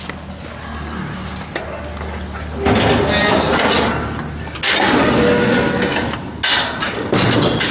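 Wire-mesh kennel fencing rattling and clanking, starting about two and a half seconds in, with sharp metallic clanks around four and a half and six and a half seconds in.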